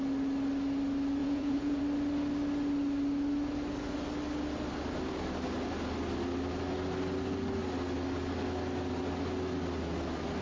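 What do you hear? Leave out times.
Nova city bus heard from inside the cabin while driving: a steady engine and drivetrain drone that dips and recovers in pitch.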